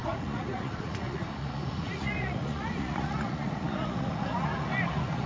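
Indistinct voices of people talking and calling out, over a steady low hum.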